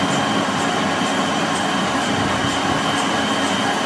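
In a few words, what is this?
lathe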